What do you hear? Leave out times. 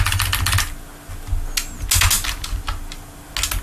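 Typing on a computer keyboard in irregular runs of keystrokes with short pauses between, as a command is typed out key by key.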